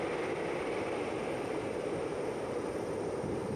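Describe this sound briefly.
Shinkansen train passing at high speed.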